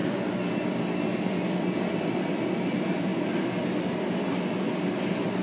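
Steady background rumble with no distinct clicks or knocks standing out.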